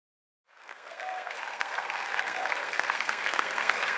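Theater audience applauding, a dense patter of many hands clapping that fades in under a second in and holds steady.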